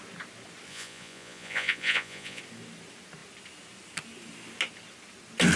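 A recurve bow shot: one sharp, loud thump of the string and arrow about five and a half seconds in, dying away quickly, after a few faint clicks and taps.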